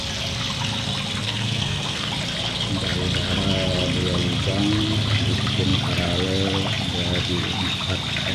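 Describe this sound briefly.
Water splashing and trickling steadily into a small fish pond, falling from a filter's outlet pipe and stirred by aeration bubbles.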